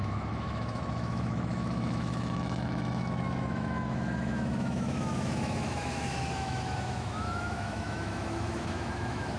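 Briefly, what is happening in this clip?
Sirens of an approaching fire engine, including a mechanical Q siren, wailing slowly up and down in pitch over the running engines of traffic at an intersection.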